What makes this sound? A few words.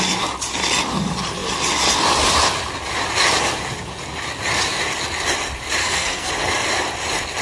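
tarp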